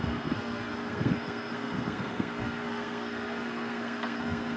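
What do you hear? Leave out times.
Steady mechanical hum holding one constant pitch.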